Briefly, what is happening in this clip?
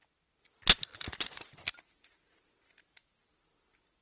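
Clicks and rustling from gloved hands working a small red-handled cutting tool on an electrical cable.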